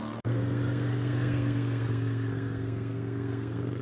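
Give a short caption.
Several motorcycle passes cut one after another, each engine revving through a tight bend. The pitch rises and falls with the throttle and gear changes, and each pass ends in an abrupt cut to the next.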